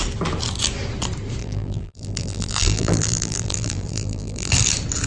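Tongue-and-groove pliers crushing and breaking off pieces of an XT60 connector's plastic housing on a controller circuit board: about five sharp cracks and snaps spread a second or so apart, with rustling handling noise between.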